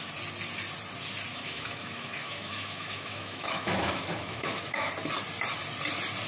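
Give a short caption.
Green chilli-coriander paste sizzling in oil in a stainless steel pressure cooker, with a steady hiss.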